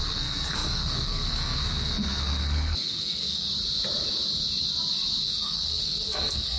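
Steady high-pitched insect chorus, an unbroken drone. A low rumble underneath cuts off suddenly about two and a half seconds in, and a couple of faint clicks come near the start and near the end.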